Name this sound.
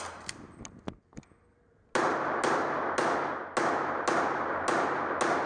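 pistol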